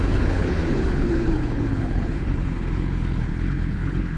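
BMW XR motorcycle engine running under way, its pitch easing down a little between about one and two seconds in as the bike slows, with wind and tyre noise on the rough road surface.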